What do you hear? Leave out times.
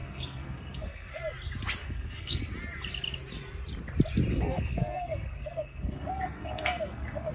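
Birds calling through the bush: little runs of short arched notes and higher quick chirps, over a steady low background rumble.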